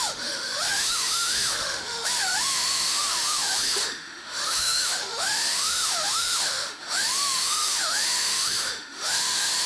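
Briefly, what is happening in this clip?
3.5-inch cinewhoop FPV drone's brushless motors and ducted propellers whining, the pitch sweeping up and down with the throttle. The sound dips briefly several times where the throttle is cut during manoeuvres.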